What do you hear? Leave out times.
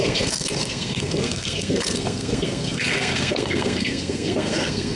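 Plastic toy dump truck loaded with gravel rolling over dirt and loose grit: an irregular crackling, crunching patter from its wheels and load, with a few sharp clicks of small stones.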